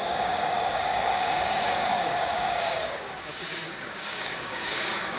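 Firework fountains and spinning fire wheels on a tall firework tower, burning with a steady loud hissing rush and a held whistle. The whistle fades out about two and a half seconds in, and after a short lull the rush builds again with a crackle.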